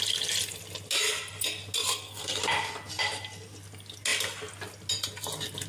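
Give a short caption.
Slotted metal spatula scraping and clinking against the sides and bottom of an aluminium pressure cooker, in irregular strokes, as chunks of mutton in wet masala are stirred.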